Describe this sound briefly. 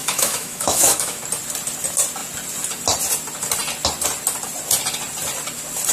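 Metal pastry blender cutting cold butter into flour in a stainless steel bowl: irregular clicks and scrapes as the blades strike the bowl and chop through the crumbly mix.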